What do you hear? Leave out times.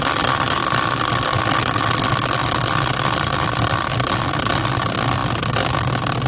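Large caster wheel, hand-spun as a team-picker wheel, spinning freely on its axle in its metal fork bracket.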